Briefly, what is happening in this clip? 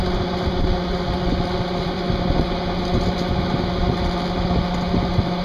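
Electric boat motors running under way: a steady motor whine over the rush of water and wind.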